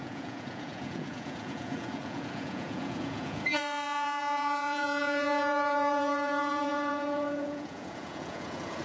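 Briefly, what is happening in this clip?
Alco diesel locomotive 2148 departing with a train of vintage coaches: its diesel engine grows louder as it approaches.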